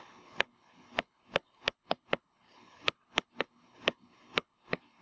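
Stylus tapping on a writing surface during handwriting: faint, sharp ticks, about two or three a second and irregular, one at each pen stroke.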